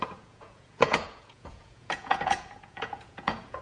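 Stainless steel mixing bowl and flat beater clinking and knocking as they are fitted onto a bowl-lift stand mixer: a series of separate sharp metal clicks, some with a brief ring.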